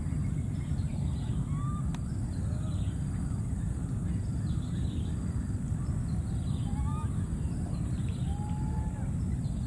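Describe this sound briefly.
Outdoor ambience: a steady low rumble under short chirping animal calls scattered throughout, with a constant thin high tone above them.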